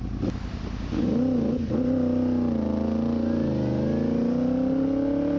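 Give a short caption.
Yamaha MT-10/R1 1000cc inline-four engine in a quad bike, pulling hard under acceleration. After a few short revs.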